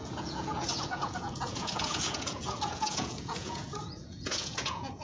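A flock of Aseel chickens clucking in short, scattered calls, with frequent brief taps and rustles.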